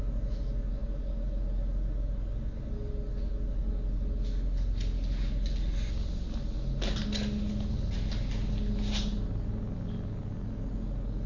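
A door being opened, followed by a few knocks, clicks and a short scraping rustle of handling, the scrape near the end the loudest, all over a steady low hum.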